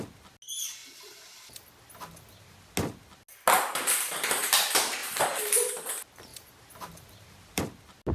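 A few sharp thuds of a basketball bouncing and striking the hoop and ground, with a noisy stretch of handling in the middle. In the last second or so, steady wind buffets the microphone.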